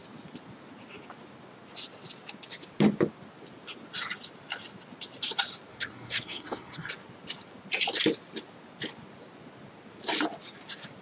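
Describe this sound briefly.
Hands handling and pressing a small cardstock drawer, the paper rustling and scraping in short, irregular bursts as its glued tabs are pressed into the corners.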